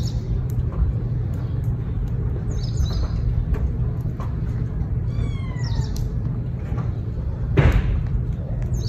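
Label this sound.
bird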